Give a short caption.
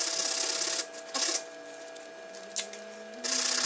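Hand sanding of dried body filler with 80-grit sandpaper wrapped around a cut-down paint stick: a steady scratchy rasp of back-and-forth strokes.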